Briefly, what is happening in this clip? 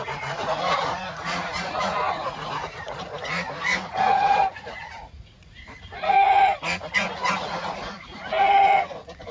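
A flock of brown Chinese geese honking continuously, many calls overlapping.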